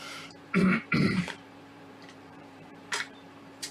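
A person coughs twice in quick succession, clearing the throat about a second in, after a short breath. Two light clicks follow near the end.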